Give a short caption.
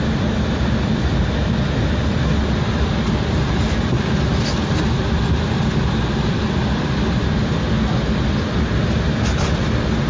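Steady cabin air-conditioning and ventilation noise inside an Embraer 190 airliner parked at the gate before departure, with a constant low hum and an occasional faint click.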